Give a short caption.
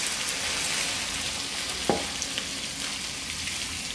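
Hot chicken and onion stir fry sizzling in a wok taken off the flame, the sizzle dying away steadily as the food is scooped out. Three sharp knocks of the ladle against the wok cut through it.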